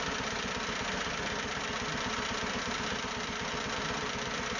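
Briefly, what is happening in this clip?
1949 John Deere BW tractor's two-cylinder engine running steadily with an even firing beat while powering the loader.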